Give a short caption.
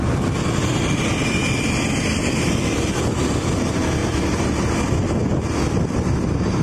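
A motorcycle being ridden: a steady, loud rush of wind across the microphone with the engine and road noise underneath.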